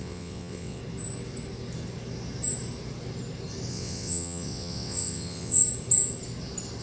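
Short, high-pitched bird chirps played through a television's speakers, about ten of them scattered irregularly, the loudest pair a little after five and a half seconds in, over a low steady hum.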